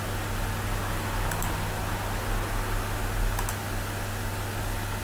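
Computer mouse clicking: three pairs of short, sharp clicks about two seconds apart, over a steady low hum and hiss.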